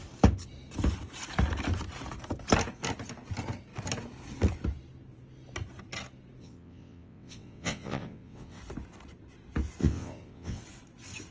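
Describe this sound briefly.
Packaging and toy parts being handled during an unboxing.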